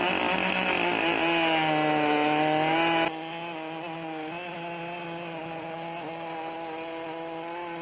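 Chainsaw running at high, steady revs under load, ripping lengthwise through a log in a chainsaw mill. The sound drops noticeably in level about a third of the way in and stops shortly before the end.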